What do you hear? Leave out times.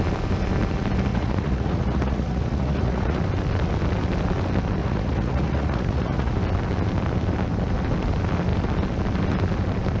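A vehicle's engine running steadily at low speed, with wind on the microphone.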